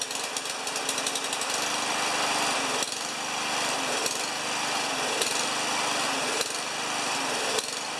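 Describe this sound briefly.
Honda lawn mower engine running on gasoline squirted by hand into the carburetor, its speed surging up and down in waves.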